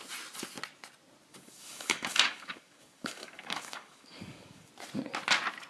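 Paper instruction booklet being handled and its pages turned: a run of irregular rustles and crinkles, busiest near the end.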